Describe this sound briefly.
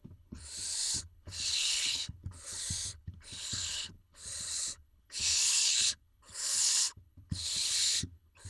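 Barn owl nestlings giving their hissing, snore-like begging calls.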